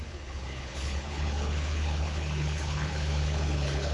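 A steady low mechanical hum, like a motor or fan running, which comes up about a second in and then holds.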